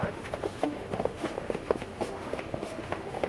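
People talking and calling out close by, over quick footsteps and shuffling as they move alongside a car.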